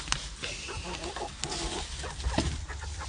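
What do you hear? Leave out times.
Several chickens clucking in short, scattered calls.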